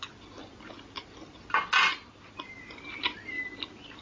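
Wooden chopsticks set down with a short clatter on a metal serving platter about one and a half seconds in, amid faint scattered clicks from eating.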